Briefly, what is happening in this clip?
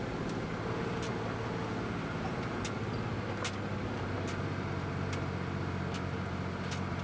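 Engine of a six-wheel propane bobtail tanker truck running steadily in third gear at crawling speed on a gravel road, heard from inside the cab. Scattered sharp clicks and rattles sound over it.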